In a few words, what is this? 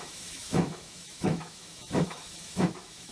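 steam locomotive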